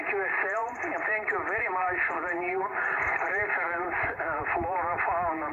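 A distant station's voice received over a portable HF transceiver's speaker: continuous talk in narrow, telephone-like single-sideband audio, cut off above about 3 kHz, after a brief dropout at the very start.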